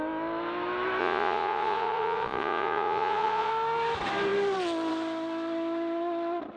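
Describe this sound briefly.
Porsche 997 GT3 Cup rally car's flat-six engine at full throttle, rising steadily in pitch as the car accelerates.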